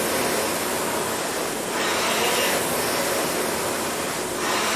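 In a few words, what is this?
rowing machine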